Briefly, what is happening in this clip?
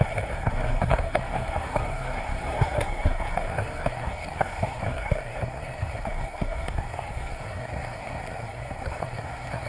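Motorcycle engine running while riding on a gravel road, under heavy wind rumble on the microphone, with frequent small clicks and knocks.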